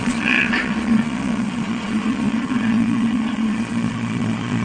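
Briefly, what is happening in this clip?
A steady, low engine-like hum.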